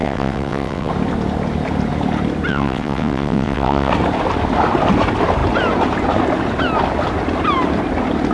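Wind and water noise with a low steady engine hum, and a bird giving short, falling calls over and over from about two and a half seconds in.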